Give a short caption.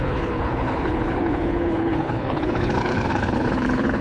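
Dirt bike engine running under way, its pitch rising and falling as it revs.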